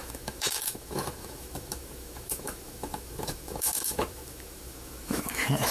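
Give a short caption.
Irregular light clicks and taps of small miniature-kit pieces being handled and pressed out on a work surface.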